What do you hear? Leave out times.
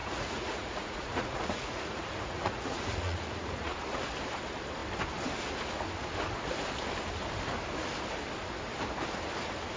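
Water rushing and churning out of the foot of a turning Archimedes screw hydro turbine: a steady rush with frequent small splashes.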